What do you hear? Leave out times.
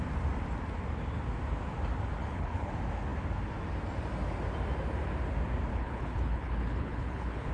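Steady low rumble of a car driving along the road, engine and road noise running evenly.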